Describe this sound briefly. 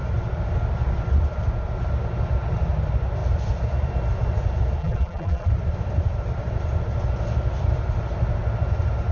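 Scania N250UD double-decker bus with a five-cylinder diesel, heard from the upper deck while cruising steadily at speed. A constant heavy low rumble of engine and road noise runs under a faint steady whine.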